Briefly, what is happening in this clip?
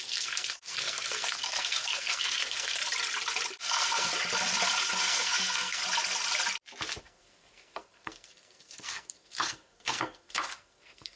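Tap water running over green onions being rinsed in a stainless-steel sink.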